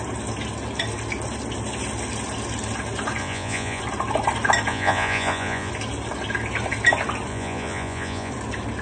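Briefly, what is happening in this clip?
Egg-battered broccoli florets frying in a pan of hot oil.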